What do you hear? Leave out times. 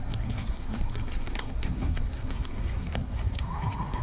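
Gray squirrel gnawing a peanut close to the microphone: scattered sharp crunching clicks over a steady low rumble.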